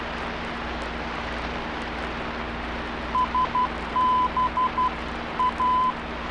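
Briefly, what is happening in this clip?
Morse code identifier of a VOR omni-range radio beacon heard through an aircraft navigation receiver.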